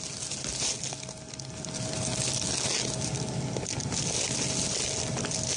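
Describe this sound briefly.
Groceries being packed into a reusable shopping bag, heard from inside it: the bag and plastic-wrapped packages rustle and crinkle, with small knocks as items drop in.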